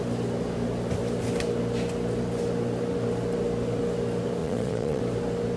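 Steady low hum of a room appliance, with a few faint soft clicks of a person chewing toast about one and a half to two seconds in.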